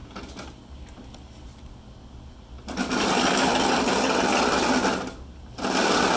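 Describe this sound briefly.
A remote-controlled walk-behind mower drives across brick pavers in short bursts, its electric wheel-drive motors whirring and the deck rattling.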